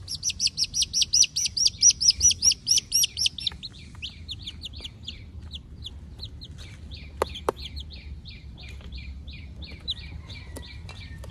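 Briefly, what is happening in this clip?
Young chicks peeping.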